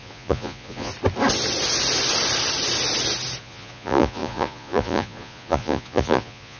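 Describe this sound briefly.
Tire plug repair on a punctured tire.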